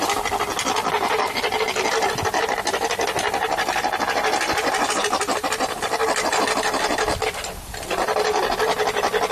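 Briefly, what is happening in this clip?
Dental float rasping against a horse's molars in rapid scratching strokes.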